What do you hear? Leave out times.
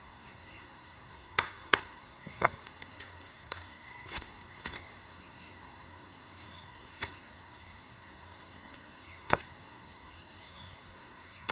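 Sharp, scattered knocks of rocks clacking together as lumps of iron ore are picked up and handled, over a steady high-pitched insect drone.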